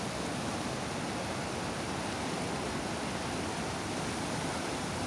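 Steady roar of Dhuandhar Falls on the Narmada River and the whitewater rapids running over the rocks below it.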